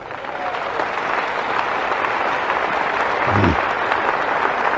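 A large audience applauding, building up over the first second and then holding steady. One voice calls out briefly midway through.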